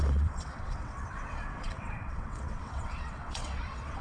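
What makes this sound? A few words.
outdoor ambience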